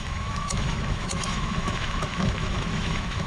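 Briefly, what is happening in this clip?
Wind rumbling on the microphone and tyres crackling over a gravel trail as an electric mountain bike is ridden, with a thin steady whine that runs throughout and a few sharp clicks.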